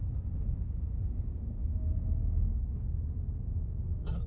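Vehicle driving along: a steady low rumble of engine and road noise, with a short sharp sound near the end.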